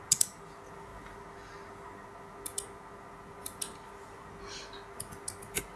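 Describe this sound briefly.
Computer mouse buttons and keyboard keys clicking, in scattered single and paired clicks, while dimensions are entered in CAD software. A steady faint hum runs underneath.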